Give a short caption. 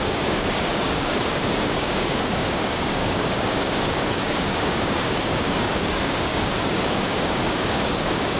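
River water pouring over a weir, a steady, unbroken rush of falling and splashing water.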